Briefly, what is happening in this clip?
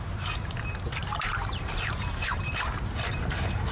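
Water splashing and sloshing in an aluminium basin as a singed oxtail is scrubbed and scraped with a large knife, with repeated short scrapes and knocks. The scraping cleans the charred hair and skin off the tail after singeing.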